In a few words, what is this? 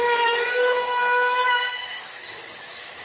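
router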